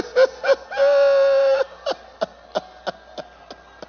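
A man's voice through a microphone making wordless sounds: a few short rising-and-falling syllables, a held 'ooh' lasting under a second about a second in, then a run of short, clipped syllables at about three a second.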